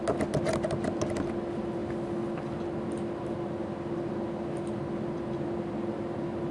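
Rapid computer keyboard typing, a quick run of key clicks for about a second and a half, then a steady hum with only a faint click or two.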